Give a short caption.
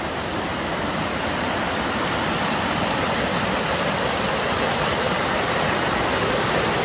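Small waterfall cascading over boulders.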